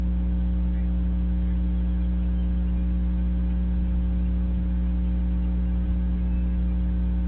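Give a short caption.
Steady electrical mains hum, a stack of low tones from a security camera's audio pickup.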